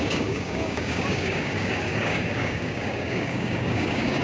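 Steady rumble and rush of vehicle noise, continuous and fairly loud.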